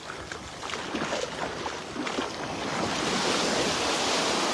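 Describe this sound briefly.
Small Gulf of Mexico waves washing up onto a sandy beach.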